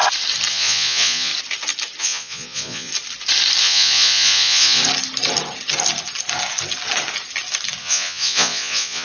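Wooden spatula stirring and scraping vegetables and rice frying in a hot pan, a rapid run of scrapes and taps over a sizzle. For about a second and a half in the middle the sizzle runs steady without stirring, and near the end there is a louder knock.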